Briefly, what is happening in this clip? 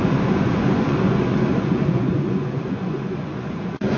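Steady road and engine noise inside a moving car's cabin, a low hum with no voices.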